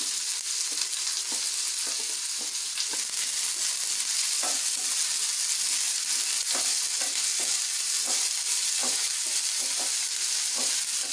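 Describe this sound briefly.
Chopped onion sizzling steadily in hot oil in a pan, with irregular short scrapes of a spoon or spatula stirring it.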